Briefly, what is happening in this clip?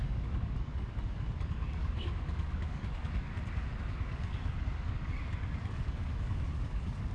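Steady city road traffic: cars running along a multi-lane avenue, heard as a constant low rumble with no single vehicle standing out.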